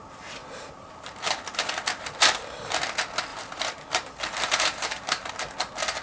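3x3 Rubik's cube being turned quickly in the hands, a rapid run of sharp plastic clicks from the layer turns, starting about one and a half seconds in after a quieter stretch. These are the turns of a blindfolded solve's execution.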